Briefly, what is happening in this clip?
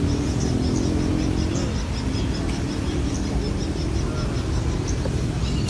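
Outdoor ambience: rhythmic, high-pitched chirping of insects over a low, steady hum, with a few faint clicks.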